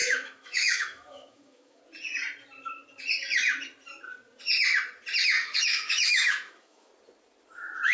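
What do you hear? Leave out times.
Cockatiels chirping and squawking in short bursts of rapid, high-pitched calls.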